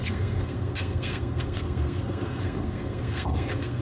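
Soft scuffs and steps of socked feet on carpet and a low carpet-covered balance beam, with one dull thump about three seconds in as a foot lands on the beam, over a steady low room hum.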